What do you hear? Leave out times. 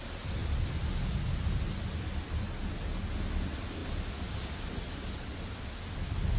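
Thunderstorm: steady rain hiss with rolling thunder that rumbles up in several long waves.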